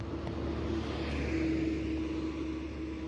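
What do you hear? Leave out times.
Road traffic on the adjacent multi-lane road.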